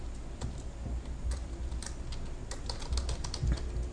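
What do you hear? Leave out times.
Computer keyboard typing.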